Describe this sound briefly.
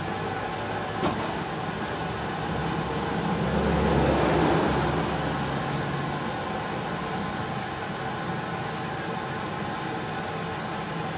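Road traffic on a highway.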